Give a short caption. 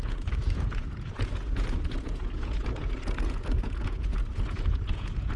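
Bicycle tyres crunching over a loose, rocky dirt track, with a constant crackle of small stones and the bike rattling, and a low rumble of wind on the microphone.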